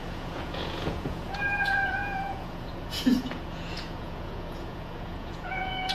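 A cat meowing in two long drawn-out calls, each held on a steady pitch, one about one and a half seconds in and a longer one starting near the end. A single short knock sounds between them.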